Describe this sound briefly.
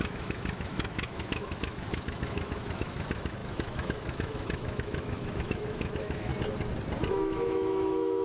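An engine running close by with fast, even exhaust beats.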